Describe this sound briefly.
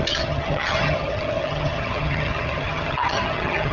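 Cooking in a pot: a utensil clinking and knocking against the pot now and then while the palo seasoning is stir-fried, over a steady hum.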